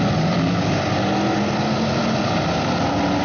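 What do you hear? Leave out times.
A field of dirt-track stock car engines running together in a steady, loud drone, their pitches drifting slightly up and down as the cars circulate bunched up at low speed.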